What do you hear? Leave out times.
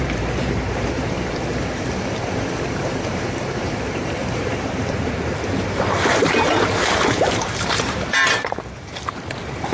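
Steady rush of a shallow stream flowing over rocks.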